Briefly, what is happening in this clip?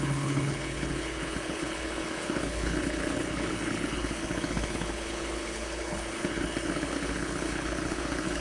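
Luxel electric hand mixer running steadily at one speed, its beaters whipping egg whites into meringue.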